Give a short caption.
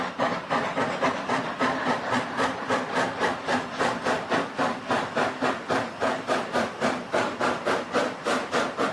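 Austerity 0-6-0ST saddle-tank steam locomotive working hard uphill under load.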